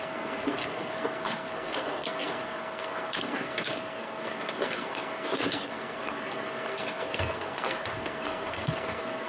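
Close-up wet chewing and lip-smacking of people eating fried milkfish and rice by hand, with many short sharp smacks and clicks, the strongest around three and a half and five and a half seconds in. A faint steady hum sits underneath.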